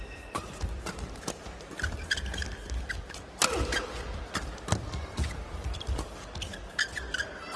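Badminton doubles rally: a fast run of sharp racket hits on the shuttlecock, with short shoe squeaks on the court mat about three and a half seconds in and again near the end.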